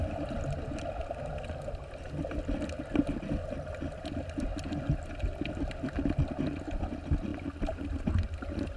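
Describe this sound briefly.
Muffled underwater sound of water moving around a submerged microphone while snorkeling, with a steady low rumble and drone.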